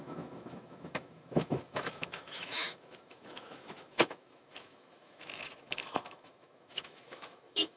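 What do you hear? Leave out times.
The car's road noise fades out as it slows to a stop. Scattered clicks, rustles and scrapes follow, the sound of the handheld phone being moved and handled.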